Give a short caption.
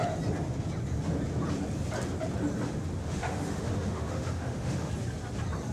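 Wood-fired steam locomotive train running, heard from right behind the tender: a steady rumble with the wheels clacking irregularly over the rails.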